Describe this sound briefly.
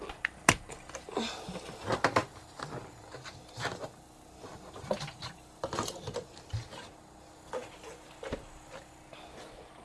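Irregular soft knocks and clicks of plastic jugs and tubing being handled, as a pump's suction hose is moved from an empty RV antifreeze jug into a full one.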